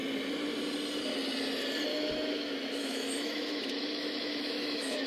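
Electric hydraulic pump of a 1:14-scale RC hydraulic model running with a steady whining hum. Its pitch steps slightly up and down several times.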